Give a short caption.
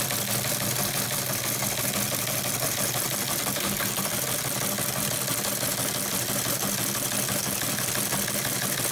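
Early-1940s Army Teletype Model 15 printing an incoming news feed: a continuous rapid clatter of typebars striking the paper and the printing mechanism working, over the steady hum of its running motor.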